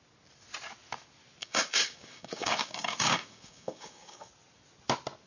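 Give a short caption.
Plastic DVD cases being handled: several short bursts of clicks and clatter, with silence between, as cases are shut, picked up and turned over.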